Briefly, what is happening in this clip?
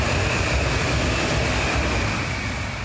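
Road traffic passing.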